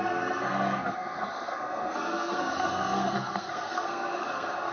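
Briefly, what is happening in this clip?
Triumph Tiger 800 XRt's three-cylinder engine pulling the motorcycle along the road.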